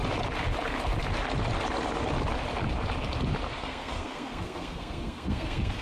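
Wind buffeting the microphone of a moving mountain bike, over a steady rush of tyre and trail noise with scattered small rattles and ticks.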